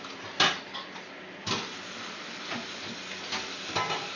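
A knock of a pot or utensil, then, about one and a half seconds in, a sudden steady sizzling hiss from food cooking in a hot pot on the stove.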